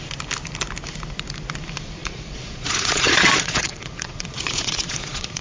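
Clear plastic parts bags crinkling as they are handled, with scattered small crackles and one loud burst of crinkling about three seconds in.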